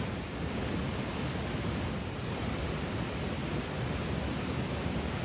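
A stream flowing: a steady rushing of water with no separate events.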